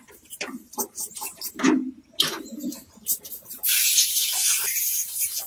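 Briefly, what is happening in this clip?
Small metal engine parts (crankshaft, bearings, gears) clicking and knocking as they are handled and worked with tools.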